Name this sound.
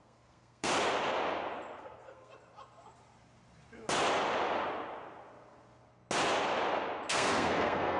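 gunshot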